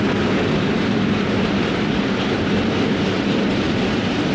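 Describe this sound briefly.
OO gauge model goods train's wagons rolling along the track.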